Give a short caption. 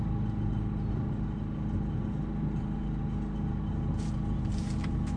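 Portable generator running steadily with a constant low engine hum.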